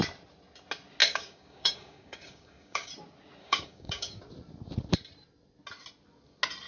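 Metal spoon clinking and scraping against a steel bowl as boiled eggs are stirred with spices, in a string of irregular sharp clinks.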